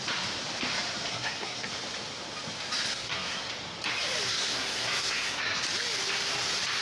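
Pneumatic fastening gun on an air hose, hissing and firing in short sharp bursts, over a steady hiss of factory machinery noise with a faint steady hum.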